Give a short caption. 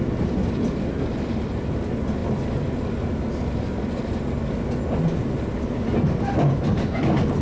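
Running noise of a JR West 117 series electric train heard from inside the car: a steady rumble with a constant hum, and wheels clicking over rail joints.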